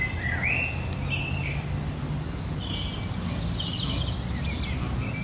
Ditchling Common, Hassocks, UK - Lazing in a park on a summers day
Recorded while eating a picnic. People, dogs, insects and planes pass by.
South East England, England, United Kingdom, 31 May, 12:55